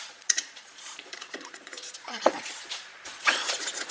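Quarter-inch flexi-head ratchet clicking as it undoes a brake caliper bolt, with scattered clicks and then a quick run of clicks near the end.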